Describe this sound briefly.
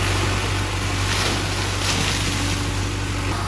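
JCB 3DX backhoe loader's four-cylinder diesel engine running steadily while the backhoe works.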